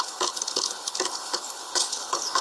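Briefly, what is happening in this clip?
Small birds feeding on a tray of sunflower seeds: rapid, irregular clicks and taps of beaks pecking and husks cracking and scattering.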